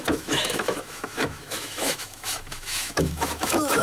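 A cabin air filter being slid sideways by hand inside its plastic housing behind the glovebox: scraping and rubbing with many quick clicks and knocks as the frame catches on the housing.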